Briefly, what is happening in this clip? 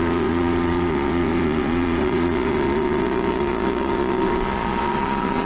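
Bass boat's outboard motor running under way, with wind and water rush over the microphone.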